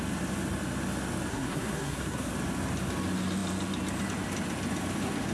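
Kubota DC70 combine harvester's diesel engine running steadily under load as the tracked machine crawls through a muddy ditch. It is a constant low hum whose note shifts slightly about two and a half seconds in.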